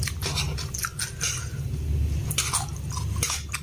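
Close-miked chewing of a mouthful of spicy instant noodles, a string of short sharp mouth clicks and smacks. A steady low rumble runs underneath, the sound of motorbikes going by.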